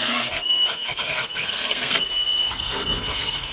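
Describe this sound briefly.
Ridgid cordless angle grinder grinding the cut edges of a thin steel sheet-metal panel: a steady high motor whine with a harsh grinding hiss. The grinding breaks off briefly several times while the whine carries on.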